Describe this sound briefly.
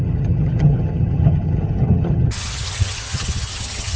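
Rain on a window pane over a steady low hum with faint ticks of drops on the glass.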